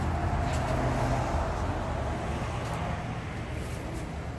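Traffic noise from a busy highway: a steady low rush of passing cars and trucks, growing a little fainter near the end.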